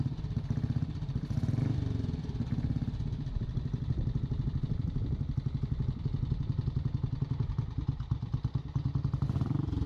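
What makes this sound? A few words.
motorcycle engine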